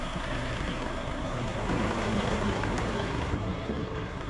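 Volvo truck's diesel engine idling steadily.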